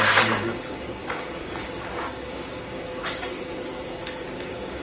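MIG welder: a brief crackling arc at the start, then scattered sharp clicks and ticks, one louder about three seconds in, over a steady hum.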